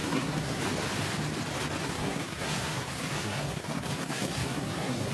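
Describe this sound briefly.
Motorboat under way at speed: the engine's steady low drone under the rush of water along the hull and wind buffeting the microphone.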